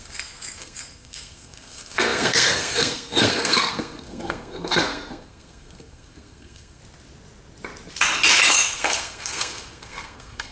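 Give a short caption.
Metal parts clinking and knocking irregularly as a steel burner tube is fitted into the side port of a small propane metal-melting furnace and its hose fitting is tightened with a wrench; a few of the knocks ring briefly.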